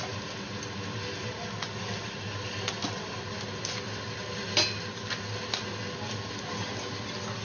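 A perforated steel slotted spoon clinks sharply against a metal kadhai a few times while fried fish is lifted from the oil; the loudest clink comes about four and a half seconds in. A steady low hum runs underneath.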